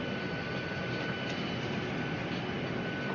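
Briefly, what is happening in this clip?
Airliner cabin noise.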